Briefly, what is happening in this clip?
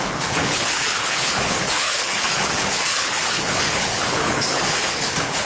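Industrial knitting machinery running.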